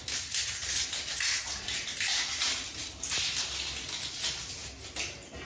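Rose-ringed parakeet's claws and beak scratching and tapping on a plastic cage tray as it shuffles about, in quiet, irregular scrapes and taps.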